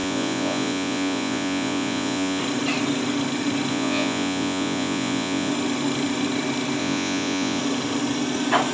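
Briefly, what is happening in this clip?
CNC milling machine running steadily as a small end mill takes a finishing pass around a bowl-shaped mould cavity in metal.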